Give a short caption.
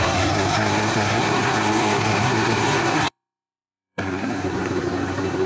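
A steady engine-like drone with a low hum that shifts pitch in abrupt steps several times.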